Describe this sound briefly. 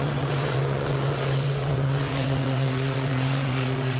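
Twin-turboprop Beechcraft King Air, with Pratt & Whitney PT6A engines, at power on its takeoff roll: a loud, steady propeller drone.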